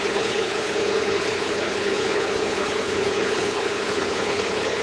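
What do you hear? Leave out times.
Steady drone of a cruise ship's engine heard on board while under way, a low hum with a few steady tones over an even noise.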